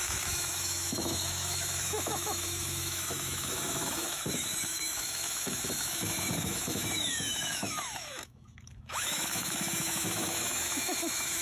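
DeWalt cordless drill spinning a rubber-finger poultry plucker against a scalded turkey, the motor's hum mixed with irregular slaps of the fingers on the wet feathers. The sound drops away briefly about eight and a half seconds in, then starts again.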